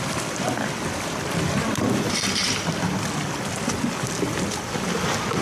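Canoe polo kayaks in close play: paddle blades splashing in the water, with a few sharp knocks of paddles striking hulls or each other over a steady hiss of wind and water.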